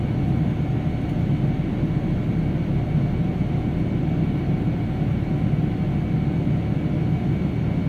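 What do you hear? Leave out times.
Steady cabin noise of a Boeing 787-9 in its climb after takeoff: a low, even rumble of the Rolls-Royce Trent 1000 turbofans and rushing air, heard from inside the cabin, with a few faint steady tones above it.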